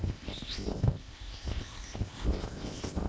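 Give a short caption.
Electric 1/8-scale off-road RC buggies racing on a dirt track, their sound coming and going in irregular surges over a low rumble.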